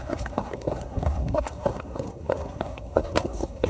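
Quick footsteps of a trail runner on a mountain path, about two to three short impacts a second, slightly uneven, over a low rumble.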